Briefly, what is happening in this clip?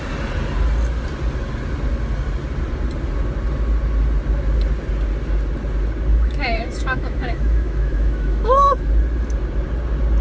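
Steady low rumble of a moving car's road and engine noise heard inside the cabin.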